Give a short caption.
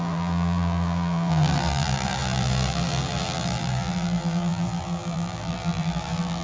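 Tractor diesel engines at full throttle under heavy load as a Swaraj 963 and a John Deere 5050D pull against each other in a tug-of-war.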